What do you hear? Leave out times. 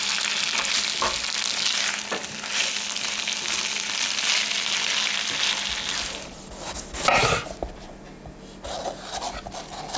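Beef strips and potatoes sizzling in a frying pan while a spatula stirs them.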